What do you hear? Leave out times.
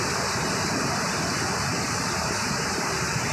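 Rushing floodwater of a rain-swollen mountain stream, a steady loud roar of turbulent muddy water.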